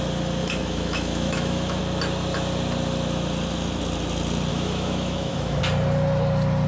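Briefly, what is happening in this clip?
Miller Bobcat engine-driven welder running steadily, with sharp clicks scattered over the hum during stick welding on steel pipe cattle pens.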